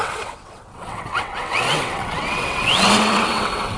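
Electric brushless motor and propeller of a Dynam Gee Bee RC model plane spooling up for takeoff: a whine that rises sharply about two and a half seconds in, then holds at full throttle.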